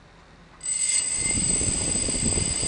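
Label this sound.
drone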